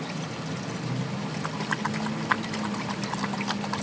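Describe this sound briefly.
Water poured from a plastic bottle into a stainless steel dog bowl.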